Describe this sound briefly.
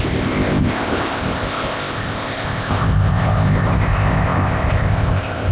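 Wind buffeting the microphone in gusts over the wash of sea waves on the rocky shore.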